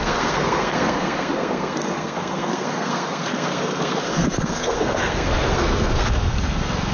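Steady hiss of sea water lapping on a rocky shore. About four and a half seconds in, wind starts buffeting the microphone with a low rumble, and there are a few sharp knocks from handling the fishing rod and camera.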